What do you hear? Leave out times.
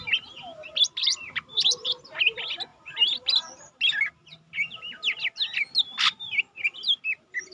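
Lesser green leafbird (cucak ijo mini) singing steadily: a rapid, varied stream of high chirps and short whistles with only brief pauses.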